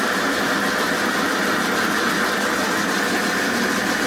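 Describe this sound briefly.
Dynamic crankshaft balancing machine running at speed, spinning a crankshaft assembly with its front pulley fitted through a universal-joint drive shaft. A steady mechanical running sound while the machine measures how far out of balance the pulley is.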